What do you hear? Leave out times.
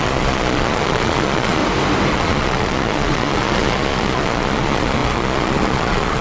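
Steady rushing noise aboard a moving river tour boat, wind and water with a low steady hum underneath.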